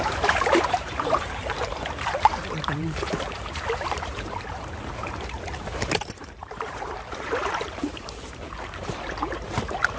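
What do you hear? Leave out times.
Water sloshing and splashing irregularly as people wade waist-deep through muddy floodwater.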